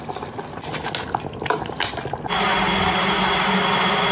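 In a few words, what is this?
cooking pots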